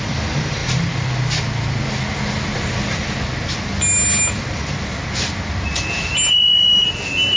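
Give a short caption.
Astra Imperio Metropolitan tram heard from inside while rolling slowly.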